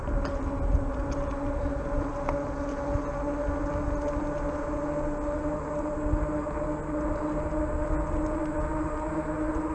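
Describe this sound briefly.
A RadRover fat-tire e-bike cruising on a paved trail gives a steady droning hum from its tires and hub motor.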